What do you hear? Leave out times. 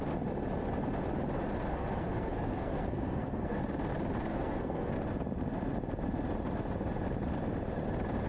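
Helicopter engine and rotor in steady flight, heard from inside the cabin: a loud, even drone with a steady high whine running over it.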